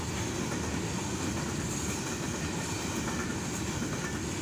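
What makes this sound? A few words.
freight train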